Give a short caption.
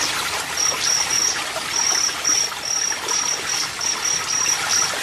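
Running water trickling steadily, with a small songbird calling over it.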